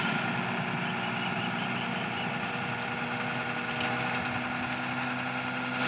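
Ashok Leyland tipper lorry's diesel engine running steadily while it drives the hydraulic hoist that tips up the soil-laden body. A short hiss near the end.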